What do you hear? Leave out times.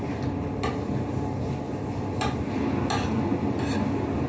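Fork and knife clinking and scraping against a ceramic plate, short sharp clicks at irregular intervals, over a steady low background hum.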